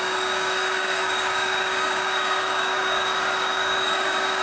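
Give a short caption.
Looftlighter electric hot-air fire starter blowing steadily, its fan motor giving a constant whine over a rush of air.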